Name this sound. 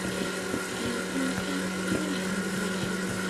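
electric mixer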